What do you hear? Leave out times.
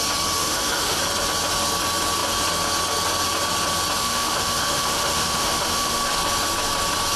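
Neato D7 robot vacuum running, a steady fan hiss with a thin whine, as it keeps circling in the same spot, stuck in a loop.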